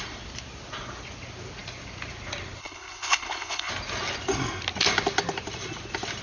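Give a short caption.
Safety-wire pliers and wire clicking against chain-link mesh during a fence repair, a few sharp ticks.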